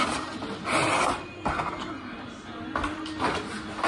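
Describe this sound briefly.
Cardboard box and plastic tool case being handled: short scrapes and rustles.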